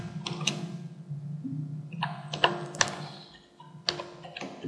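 Computer keyboard being typed on: scattered, irregular key clicks over a faint low hum.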